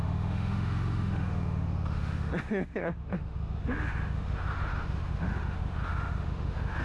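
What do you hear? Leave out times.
Motorcycle engine running as the bike rides off.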